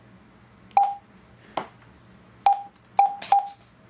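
Juentai JT-6188 mobile radio's front-panel buttons being pressed to enter a frequency: five short clicks, four of them each followed by a brief beep of the same pitch, the last three beeps in quick succession.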